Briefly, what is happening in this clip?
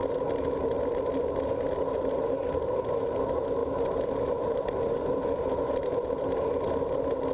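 Steady wind and tyre noise from a road bike riding at speed, picked up by a handlebar-mounted GoPro camera in its housing, with a dull, constant hum.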